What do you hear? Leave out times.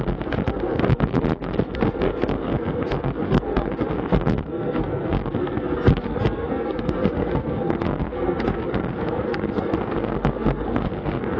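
Wind rushing over a Garmin VIRB action camera's microphone on a moving road bike, with a steady rumble of tyres on asphalt. Frequent sharp clicks and rattles run through it.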